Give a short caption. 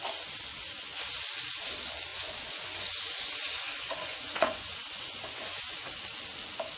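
Marinated chicken pieces frying in hot fat in a nonstick pan: a steady sizzle with a few sharper pops.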